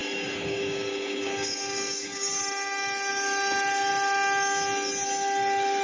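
A CNC router's 9 kW spindle running at speed while routing an MDF panel: a steady whine of several held tones over the noisy rasp of the cutting.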